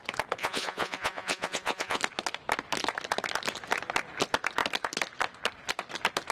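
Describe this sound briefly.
Tap dancing: tap shoes striking a portable wooden tap board in a fast, dense run of sharp, irregular clicks.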